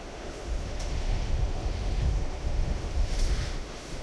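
Wind buffeting the camera's microphone, giving a low, uneven rumble.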